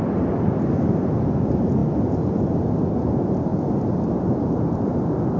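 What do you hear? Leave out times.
Steady rushing of ocean surf breaking on a sand beach, with no engine or propeller tone in it.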